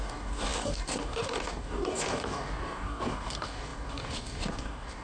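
Packaging being handled and pulled apart during unboxing: irregular rustling and crinkling with a few sharp knocks, busiest about a half to two and a half seconds in and thinning out after.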